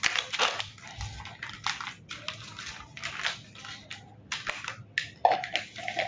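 Plastic spice-mix packets crinkling and rustling in the hands as they are handled and cut open with scissors, in a run of irregular sharp crackles.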